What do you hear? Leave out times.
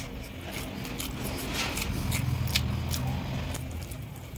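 Close-up eating sounds: crackly mouth clicks and chewing of rice and curry, over a low steady hum.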